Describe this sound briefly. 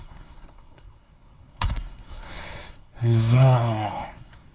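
Typing on a computer keyboard, with keystrokes in irregular clusters.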